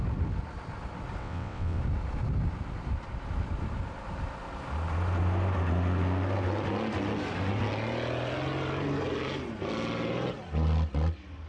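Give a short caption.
Mercedes-Benz Unimog trial trucks' diesel engines working under load on a steep dirt climb, revving up and down.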